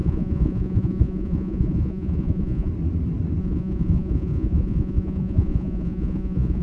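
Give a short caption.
Cabin sound of a Boeing 737-900ER taxiing, its CFM56-7B engines running at low power with a steady low rumble.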